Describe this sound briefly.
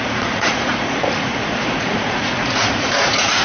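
Styrofoam clamshell takeout container being handled and closed on a table: scattered sharp clicks, squeaks and crackles of the foam and a plastic fork, over a faint steady hum.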